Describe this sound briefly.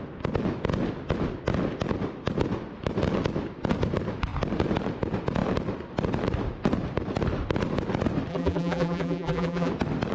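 Fireworks display: a dense, unbroken barrage of aerial shell bursts going off in rapid succession.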